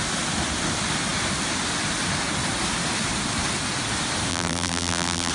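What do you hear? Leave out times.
Waterfall pouring down a rock face onto rocks and a shallow pool: a steady rush of falling water.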